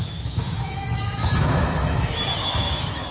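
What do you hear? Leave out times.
Indoor volleyball rally on a hardwood gym court: the ball being struck, sneakers squeaking on the floor several times, and players calling out. It all echoes in a large hall.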